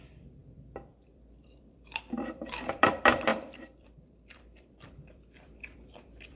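Flat stainless-steel grater with carrot shreds being handled and tilted: a crunchy, scraping burst about two to four seconds in, then scattered light clicks and taps.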